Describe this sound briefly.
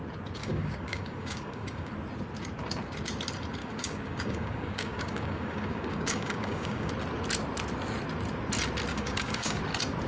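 Battery-powered Plarail toy train, an E5 series shinkansen model, running on plastic track. Its small motor and gearbox give a steady whir.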